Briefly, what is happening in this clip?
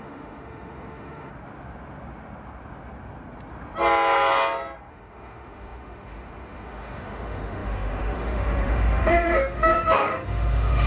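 Train horn sounds one short blast.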